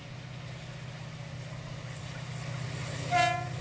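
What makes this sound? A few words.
freight train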